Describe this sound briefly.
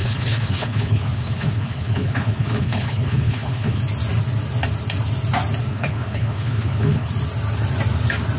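Stir-fry of tomato, green pepper and scrambled egg in a wok.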